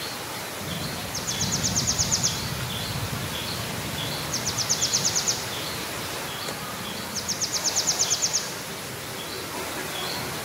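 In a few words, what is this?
wildlife calls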